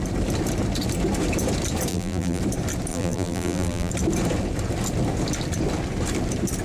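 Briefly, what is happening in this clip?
Steady engine and cabin noise inside a lifted Jeep Wrangler YJ crawling over a rocky lane. Tyres crunch over loose stones, with constant small rattles and knocks throughout.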